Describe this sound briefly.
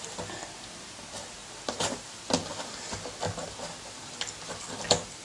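Scattered light clicks and taps as fingers handle the plastic rotary knobs on a Tascam mixing console.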